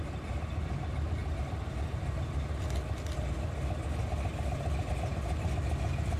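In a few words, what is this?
car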